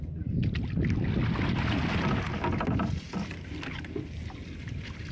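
Wet gill net being hauled by hand over the side into a small outrigger boat: water splashing and dripping off the mesh, loudest in the first few seconds, over a low steady hum and wind on the microphone.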